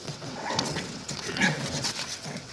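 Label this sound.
puppy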